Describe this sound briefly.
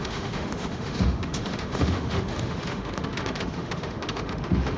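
Steady rain falling on a car's roof and windows, heard from inside the cabin, with a few soft low thuds scattered through it.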